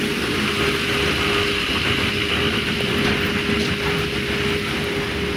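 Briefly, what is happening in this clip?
Diesel engine of a Caterpillar snow-clearing machine running steadily with a constant whine.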